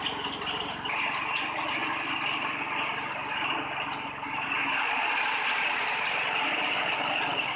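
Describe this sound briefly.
Grass chopper driven by a 6.5 hp petrol engine, running steadily while its six-blade cutter chops grass fed in through its pull-in rollers. The low engine note shifts a few times.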